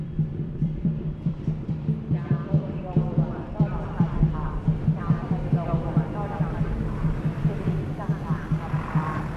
芳苑鄉芳苑村, Changhua County - In front of the temple
In front of the temple, Firecrackers, Traditional temple festivals
Zoom H6 MS